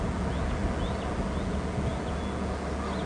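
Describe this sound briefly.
Outdoor ambience: a steady low rumble with faint, short high-pitched bird chirps scattered through it.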